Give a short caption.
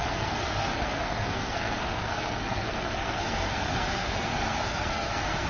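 Steady rushing splash of a large fountain's many water jets falling back into the pool, an even noise with no breaks.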